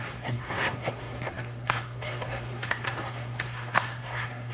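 Hands rubbing and pressing a diamond-pattern foam traction mat down onto a jet ski's glued tray: scattered short scuffs and rustles over a steady low hum.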